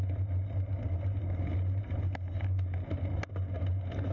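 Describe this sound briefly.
Steady low rumble of wind and road vibration picked up by a bicycle's seat-post-mounted camera while riding. The tyres are rolling over brick-paved and asphalt streets.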